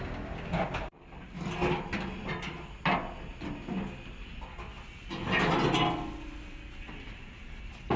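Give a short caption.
Steel cover panels of an excavator being handled and set against the machine, giving a series of separate metal clanks and knocks.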